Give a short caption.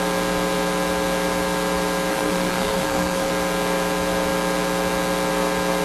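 Steady electrical mains hum: a constant low buzz with several overtones over faint hiss.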